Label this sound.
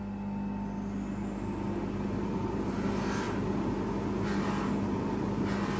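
polishing machine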